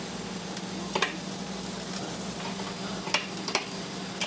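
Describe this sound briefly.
Cooking sounds: a steady crackling, sizzling hiss with scattered sharp clicks and knocks of utensils.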